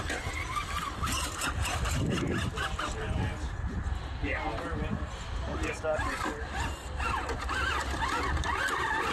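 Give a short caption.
Indistinct voices of people talking in the background, with a few sharp clicks or knocks.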